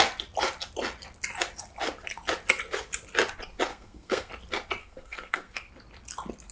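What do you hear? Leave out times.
Close-up crunchy chewing of red-pepper-seasoned green vegetables, many quick crunches in a row.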